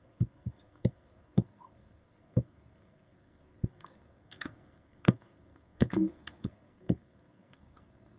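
Irregular sharp clicks of a computer mouse and keys as files are selected and a context menu is opened, about fifteen in all with a quick cluster a little past the middle.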